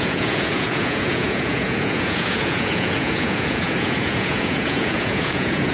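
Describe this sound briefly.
Steady rushing outdoor noise, with a few faint rustles as a fruit-picking pole moves through the leafy branches of an abiu tree.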